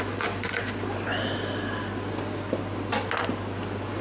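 Knife cutting through a rock-hard frozen mackerel behind the head: a few sharp cracks and crunches in the first second and again after about three seconds, over a steady low hum.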